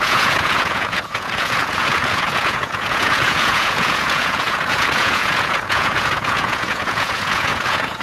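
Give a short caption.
Rushing running noise of a moving passenger train heard from an open coach doorway: wind and wheels on the rails in a loud, steady rush.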